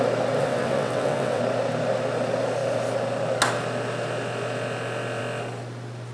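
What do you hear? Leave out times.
Keurig B40 coffee maker dispensing hot water into a glass measuring cup: a steady rushing pour over a steady low hum.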